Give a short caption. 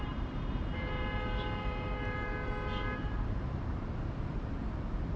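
Steady road-traffic noise with car horns honking.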